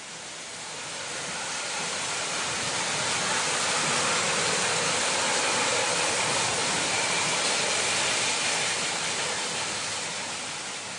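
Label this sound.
model train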